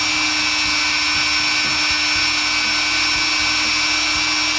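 Rotary tool on a flex shaft running at a steady high whine, its felt buffing bob charged with green polishing compound working the feed ramp of a pistol barrel.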